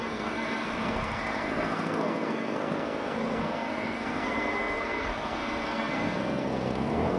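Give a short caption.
Handheld leaf blower running at speed.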